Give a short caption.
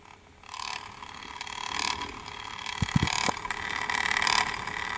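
Failing cooling fan of an Asus Vivobook S15 K5504VN laptop running, heard faintly at its vents.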